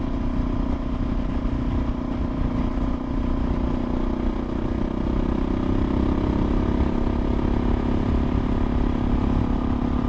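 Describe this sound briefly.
Kawasaki KLX 400's single-cylinder four-stroke engine running steadily at highway cruising speed, heard from the rider's seat over a dense low rumble of wind and road noise.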